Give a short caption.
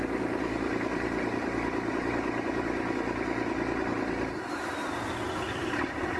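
Motorboat engine running loud and steady under way, with water rushing past.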